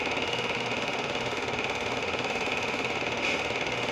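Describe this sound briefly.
Film projector running: a steady mechanical whir and clatter of the motor and the film advancing through the gate.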